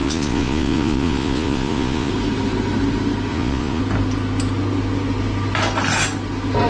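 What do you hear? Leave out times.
Small stainless steel dish lifted out of an air fryer basket with a dish gripper and set down on a wooden chopping board.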